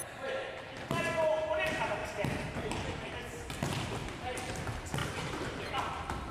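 Futsal balls being kicked and trapped on a wooden gym floor: repeated sharp thuds of passes, echoing in a large sports hall, with players' voices calling out about one and a half seconds in.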